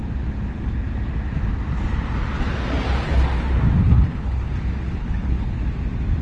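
Low steady rumble from a standing Seibu 2000-series electric train, with wind on the microphone. A hiss swells up and dies away about two and a half to three and a half seconds in.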